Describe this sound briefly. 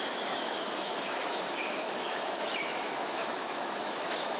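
Steady outdoor ambience: an even background hiss with insects droning at a few constant high pitches.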